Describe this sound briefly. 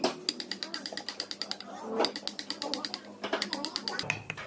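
Small spring-steel hand chisel cutting into wood in quick short strokes.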